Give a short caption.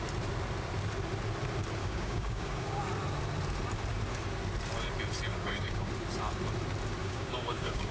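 Steady road and engine drone inside a moving car's cabin, holding an even level throughout.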